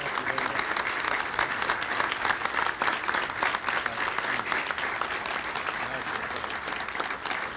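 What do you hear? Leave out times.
An audience applauding steadily.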